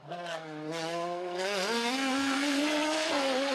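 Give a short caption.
Radical SR4 sports-prototype race car engine at high revs through slalom chicanes. The engine note climbs and drops again and again as the car accelerates and brakes between the cones.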